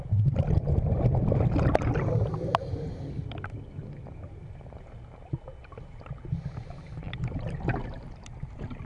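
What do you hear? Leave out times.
Underwater scuba breathing heard through the camera housing.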